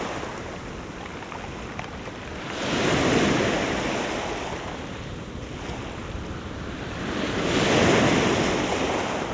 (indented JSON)
{
  "title": "Pihla, Panga, Saaremaa, Estonia - waves on the rocks",
  "date": "2022-07-29 11:34:00",
  "description": "Small waves glide over a rocky beach.",
  "latitude": "58.55",
  "longitude": "22.29",
  "altitude": "10",
  "timezone": "Europe/Tallinn"
}